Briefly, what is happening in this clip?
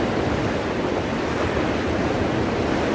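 Ocean surf: waves breaking and washing up a beach in a continuous rush.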